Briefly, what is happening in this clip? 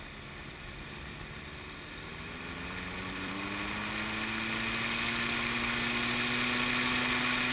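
An engine running steadily.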